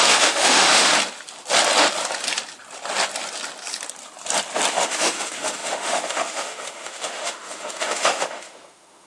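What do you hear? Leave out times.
Large clear plastic bag full of ground polystyrene foam beads being handled and lifted.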